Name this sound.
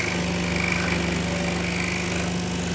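scroll saw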